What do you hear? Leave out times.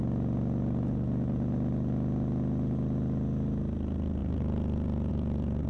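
Triumph Scrambler 1200 XC's 1200 cc parallel-twin engine running at steady cruising revs under the rider.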